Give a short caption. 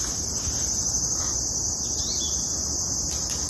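Insects chirring in a continuous high-pitched drone over a low rumble.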